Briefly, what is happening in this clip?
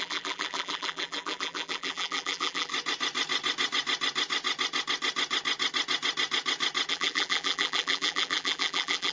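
Ceiling fan motor spinning with a fast, rhythmic scraping rub on every turn: the fault noise the fan is being repaired for.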